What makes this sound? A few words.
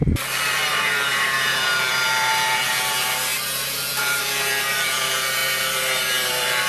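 angle grinder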